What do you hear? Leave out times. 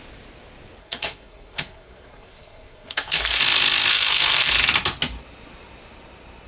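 Opened 1978 RCA VCT-200 VCR: a few sharp clicks from its mechanism.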